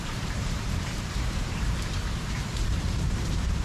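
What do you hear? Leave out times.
Steady heavy rain.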